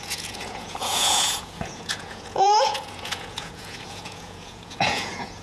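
A toddler's short babbled vocal sound, rising in pitch, about two and a half seconds in, with a brief hiss about a second in and a sharp click near the end as shoes are put on her feet.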